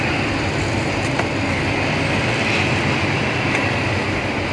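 A steady low mechanical hum with an even hiss over it, with no clear separate strokes.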